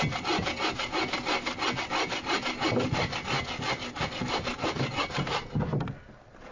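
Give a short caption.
A small handsaw cutting through a dead, weathered log in quick, even back-and-forth strokes.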